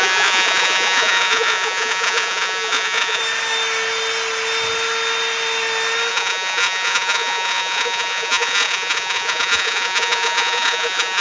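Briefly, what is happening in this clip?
Handheld electric router with a round-over bit spinning up to a steady high whine and cutting along the edge of a wooden board.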